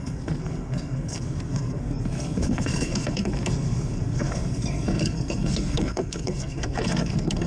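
Charging cables and plugs being handled and pulled out of a plastic motorcycle side case: a run of irregular clicks, knocks and rattles, busiest in the second half, over a steady low rumble.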